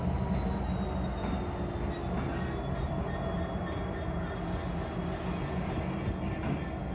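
A GB Railfreight Class 66 diesel locomotive's two-stroke V12 engine runs steadily with a deep throb as the locomotive moves slowly along, fading slightly as it draws away. A faint high squeal of the wheels on the rails sits above it.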